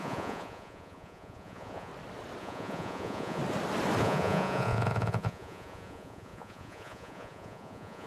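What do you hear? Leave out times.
Sea waves washing around a wooden sailing ship, with the ship's timbers creaking as it rocks. There are several separate creaks.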